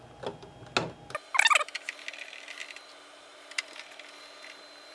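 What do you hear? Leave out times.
Small metallic clicks and ticks of a hand screwdriver and screws, as screws are driven into the metal kickstand bracket on the back of an all-in-one computer.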